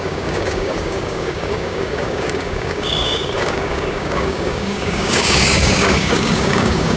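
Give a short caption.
Motorcycle running at riding speed, with wind rushing over the microphone.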